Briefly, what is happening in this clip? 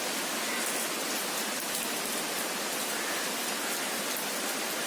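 Steady rain falling on tree foliage, an even, unbroken hiss, with a few faint short chirps scattered over it.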